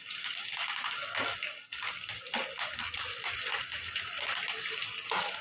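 Mustard seeds, cumin and curry leaves sizzling and crackling in hot oil in a non-stick frying pan, with many sharp, irregular pops over a steady hiss: a tempering (tadka) of spices spluttering. A wooden spatula stirs and scrapes through it.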